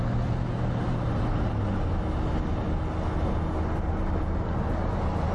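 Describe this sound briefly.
Car driving with a rear window open: steady rushing wind and road noise under a low engine hum.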